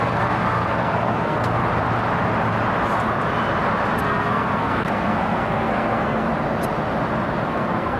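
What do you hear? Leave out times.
Jet airliners taxiing, their engines running steadily: a continuous, even rush of jet engine noise with no distinct events.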